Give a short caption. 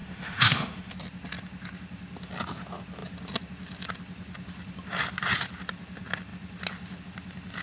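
Dry gram flour and spices being mixed by hand in a steel bowl.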